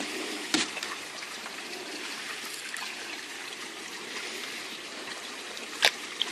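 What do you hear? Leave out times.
Water trickling steadily into a pond.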